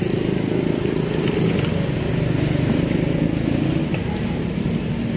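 Steady low rumble of road traffic and running vehicle engines, with a few faint clicks.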